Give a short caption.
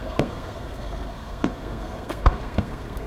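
Aerial firework shells going off: about six sharp bangs at irregular intervals over a low steady rumble.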